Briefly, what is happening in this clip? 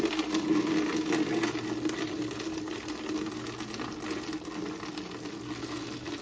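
Just-boiled water pouring in a steady stream from a kettle spout into an empty plastic milk jug, the jug filling.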